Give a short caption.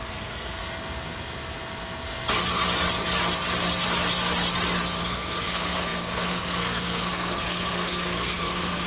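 Pressure washer running steadily.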